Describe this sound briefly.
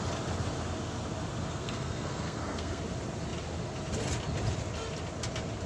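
Steady engine and road noise inside a BRTC bus cabin as it drives along a highway, with vehicle horns tooting now and then.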